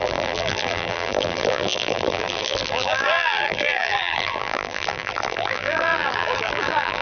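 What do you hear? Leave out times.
Soft tennis rubber ball being struck back and forth by rackets in a doubles rally, a string of sharp pops, with players' shouts and voices.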